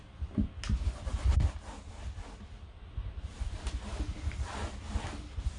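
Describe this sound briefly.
Cotton cloth wiping across a wooden tabletop.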